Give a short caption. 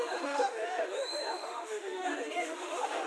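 Several people talking at once: overlapping chatter of a small group.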